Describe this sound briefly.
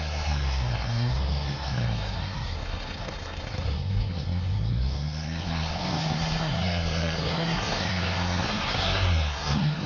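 Mitsubishi Pajero (Shogun) engine revving hard and easing off again and again as the 4x4 works through deep mud and snow.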